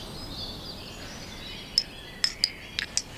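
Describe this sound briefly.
Garden birds chirping steadily throughout.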